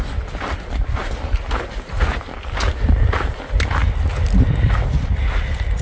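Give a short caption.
Hikers' footsteps crunching along a dirt and granite trail, with the sharp clicks of trekking pole tips striking the ground.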